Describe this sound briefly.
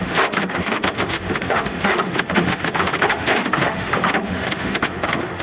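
Hailstones hitting a car's roof and windshield, heard from inside the cabin.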